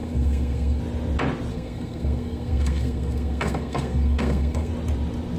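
Sharp clicks and knocks of a CRT television's circuit board and wire connectors being handled and fitted into its plastic chassis: one about one and a half seconds in, then a cluster about three and a half to four and a half seconds in. A steady low hum lies underneath.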